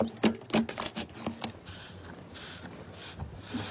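Hands pressing and squeezing slime. For the first couple of seconds there are sticky clicking pops several times a second. Then a hissing, crackling rub takes over and grows louder near the end.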